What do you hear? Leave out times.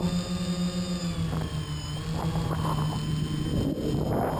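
Tricopter's electric motors and propellers buzzing steadily, heard from the GoPro on its frame, the pitch shifting a little with throttle.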